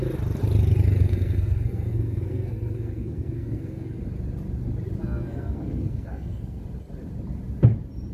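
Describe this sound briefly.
A large wooden cabinet being tipped upright and shifted by hand.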